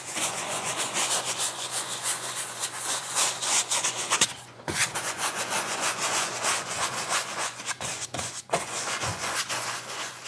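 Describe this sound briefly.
A 2-inch paint brush scrubbed in quick crisscross strokes over a gessoed canvas, its bristles rasping as it works a thin layer of liquid clear into the surface. The brushing stops for a moment a few times.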